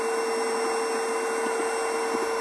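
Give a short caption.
Small electric blower motor running with a steady hum and whine.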